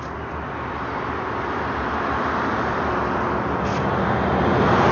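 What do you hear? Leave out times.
A road vehicle passing by.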